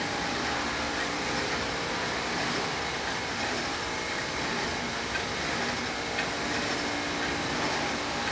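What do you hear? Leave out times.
TYM1050Y hot foil stamping press running, a steady, even mechanical noise with a faint hum and a few small clicks.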